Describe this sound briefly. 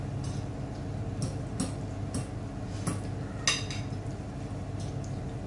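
Breaded hammour (grouper) fillets shallow-frying in hot oil in a frying pan: scattered sharp pops and crackles of spitting oil, about ten of them.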